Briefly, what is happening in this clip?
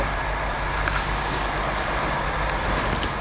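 A vehicle engine running steadily with a low hum, with scattered knocks and clinks of rubbish being shifted in a bin.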